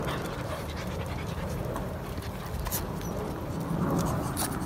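Small dogs panting close by, with a couple of sharp clicks about three seconds in and near the end.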